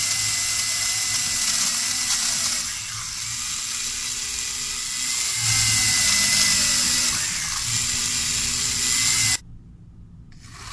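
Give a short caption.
Small DC motors whining at high speed as a drill bit in a brass collet bores into a stick of wood, the whine wavering in level.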